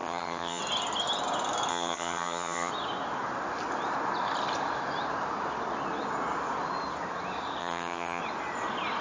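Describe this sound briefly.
Small birds chirping and singing on and off over a steady background rush.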